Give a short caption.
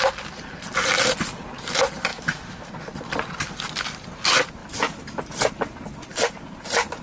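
Kitchen knife shredding a head of cabbage on a plastic cutting board.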